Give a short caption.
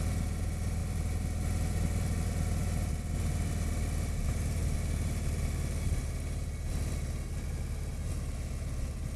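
Harley-Davidson touring motorcycle's V-twin engine running at road speed, heard from the rider's seat with wind rushing past the microphone.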